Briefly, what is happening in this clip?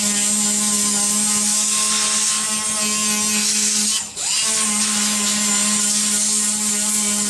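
Small handheld power sanding tool running in spells with a steady high motor hum, sanding the wood around the handle opening of a carved wooden cup.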